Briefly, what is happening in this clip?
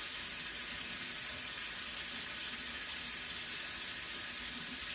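Water running steadily from a gooseneck faucet in a thin stream, splashing into a stainless steel sink by the drain: an even, unbroken hiss.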